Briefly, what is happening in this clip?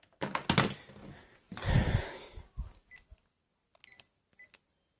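Clicks and knocks of a cordless phone handset being picked up and handled.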